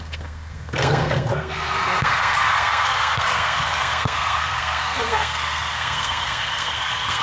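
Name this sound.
basketball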